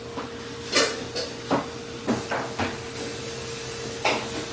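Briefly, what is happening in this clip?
Stainless steel chopsticks clicking and tapping against ceramic side-dish plates, a dozen or so sharp taps over a steady appliance hum.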